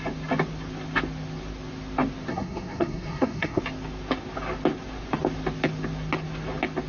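Irregular light clicks and knocks of dishes and cutlery at a table as several men eat, roughly one or two a second, over a steady low hum.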